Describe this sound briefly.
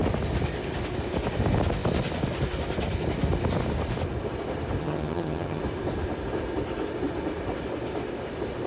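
Passenger carriage of a steam-hauled train running along the track, heard from an open window: steady rumble with wheels clacking over rail joints.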